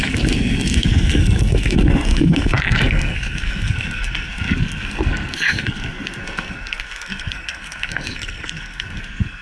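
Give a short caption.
Water rushing and sloshing around an underwater camera as a freediver descends.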